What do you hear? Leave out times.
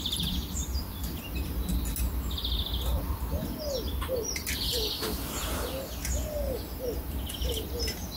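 Small birds chirping and twittering in repeated short high calls, over a faint low rumble.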